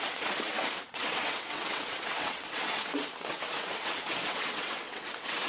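Clear plastic packaging bag crinkling and rustling without a break as it is handled and pulled out of a cardboard box with the embroidery unit inside it.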